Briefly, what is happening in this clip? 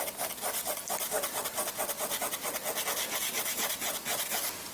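Pencil hatching on drawing paper.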